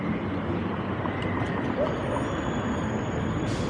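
Steady rushing wind and road noise on a small action camera's microphone while cycling along a city street, with a short hiss near the end.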